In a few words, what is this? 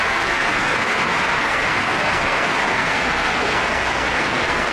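applause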